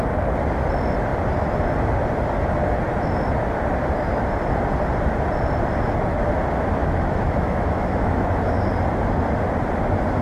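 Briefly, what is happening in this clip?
Steady low rumble of distant road traffic, with faint short high chirps dotted through it.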